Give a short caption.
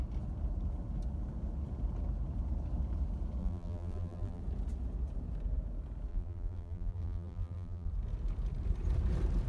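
Steady low rumble of a vehicle driving, heard from inside the cabin.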